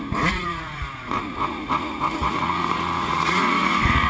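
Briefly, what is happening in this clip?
Motocross dirt bike engine revving hard and easing off again and again, its pitch climbing and dropping with each throttle roll-on and gear change, with wind rumble on the microphone.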